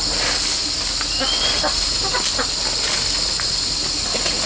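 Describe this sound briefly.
Farmyard ambience: chickens clucking now and then over a steady high-pitched insect drone.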